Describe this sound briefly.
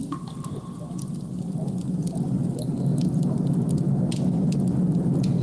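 A designed ambient background: a steady low drone that slowly swells and fades, with irregular sharp dripping clicks scattered through it.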